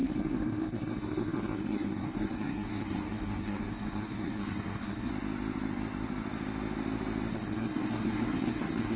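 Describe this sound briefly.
Motorcycle engine running steadily at low speed, its pitch holding level with no hard revving.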